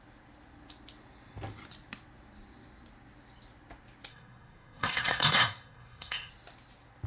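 Clear hard plastic trading-card case handled by hand: a few light clicks, then a louder rapid clatter of plastic about five seconds in lasting under a second, another click, and a soft knock near the end.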